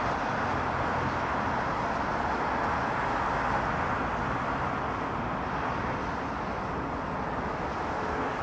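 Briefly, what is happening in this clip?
Distant multi-lane highway and city traffic: tyre and engine noise blended into one continuous hum with no single vehicle standing out, swelling slightly now and then.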